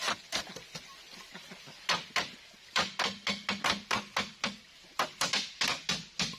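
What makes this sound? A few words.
bamboo slats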